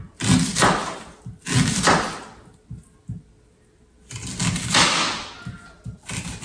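Chef's knife slicing through a yellow onion and knocking down on a wooden cutting board, four slices each ending in a sharp knock, with a pause of about a second and a half in the middle.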